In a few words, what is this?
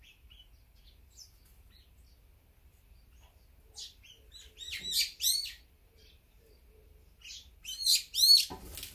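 bird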